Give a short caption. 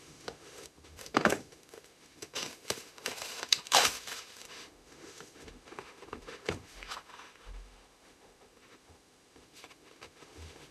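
The packaging of a new hardcover notebook is cut open with scissors and pulled off, giving a series of sharp crackles.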